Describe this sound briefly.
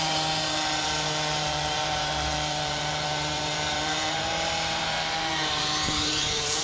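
Gas-powered handheld cut-off saw running at steady high revs while wet-cutting a concrete sidewalk.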